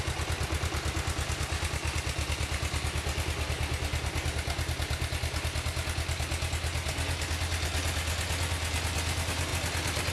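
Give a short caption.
Kawasaki GPZ500S's 498 cc parallel-twin engine idling steadily through a stainless aftermarket silencer, an even, rapid low exhaust pulse that holds its pace without revving.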